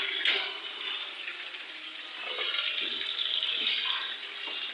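Steady sizzle of chicken frying in oil in a pot on the stove, with a clink of steel utensils about half a second in.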